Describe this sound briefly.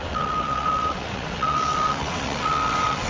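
CAT 966M wheel loader's diesel engine running under work.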